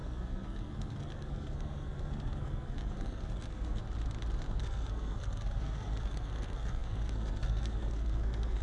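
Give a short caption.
Car driving in rain, heard from inside the cabin: a steady low rumble of tyres on the wet road with engine hum and rain hitting the car.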